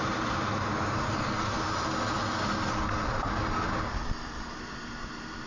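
Steady hiss with a faint low hum underneath, during desoldering at the bench, dropping to a quieter level about three and a half seconds in.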